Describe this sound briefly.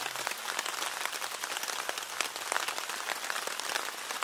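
Steady rain falling in a dense, even patter.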